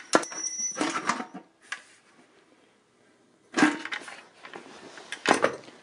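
Handling noise as scooter parts are moved about on a wooden workbench: scrapes and knocks in the first second and a half, near quiet for about two seconds, then another scrape and a couple of sharp knocks.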